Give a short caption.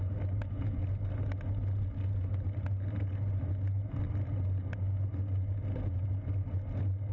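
Steady, loud low rumble of a bicycle rolling over a paved path, with tyre and frame vibration carried through the seat-post camera mount into a GoPro Hero 2.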